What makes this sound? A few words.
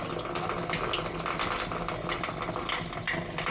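water tap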